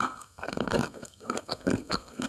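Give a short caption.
Person chewing chunks of chalk close to a microphone: a continuous, irregular run of crunches and crackles.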